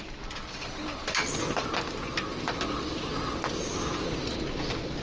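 Cassette gas stove under a box smoker being lit, with a sharp ignition click about a second in and then the burner's steady hiss. Irregular light ticks and taps come and go throughout, and a bird calls faintly.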